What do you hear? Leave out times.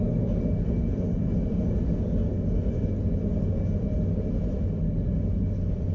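Vintage 1942 electric tram car running along the track, heard from inside the car: a steady low rumble of wheels and running gear on the rails.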